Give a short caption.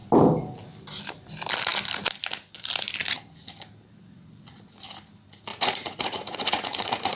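A plastic sachet crinkling, being torn open, and its powder poured into a ceramic mug, with a few sharp clinks of a spoon against the mug.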